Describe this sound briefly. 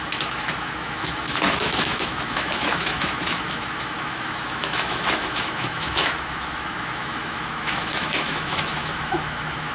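Ferrets scrabbling through a ribbed clear plastic hose: a dense, irregular patter of claw clicks and scrapes on the plastic.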